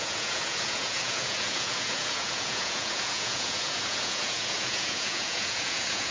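Small waterfall spilling over a rock ledge and splashing onto the rocks below: a steady, even rush of falling water.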